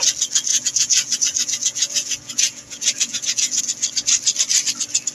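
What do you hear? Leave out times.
A plastic shaker jar of Tone's rosemary and garlic seasoning shaken rapidly.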